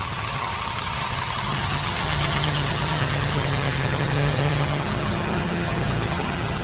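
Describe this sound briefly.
Caterpillar C9 ACERT diesel engine of a Neoplan AN459 articulated bus heard on board, accelerating.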